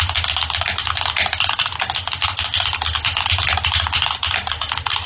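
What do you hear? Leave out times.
Fast, continuous typing on a Feker Machinic 02 mechanical keyboard with Gateron Milky Yellow Pro linear switches and ABS keycaps, modded with PE foam, a tape mod and lubed stabilizers.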